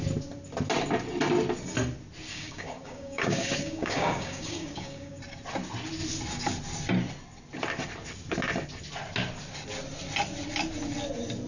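Steel kitchen utensils clinking and knocking against each other in irregular, scattered knocks, the loudest ones about a second and a half and one and a half seconds in.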